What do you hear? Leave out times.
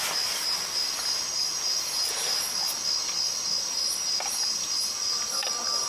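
Night insects trilling steadily at a high pitch, with a couple of faint sharp clicks.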